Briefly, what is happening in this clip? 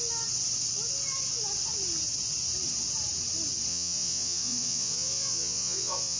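Cicadas shrilling in a steady, unbroken high-pitched summer chorus.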